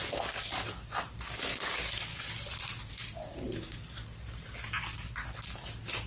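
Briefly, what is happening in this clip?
Slime mixed with foam beads being kneaded, squeezed and stretched by hand, giving off an irregular stream of crackling, clicking squishes.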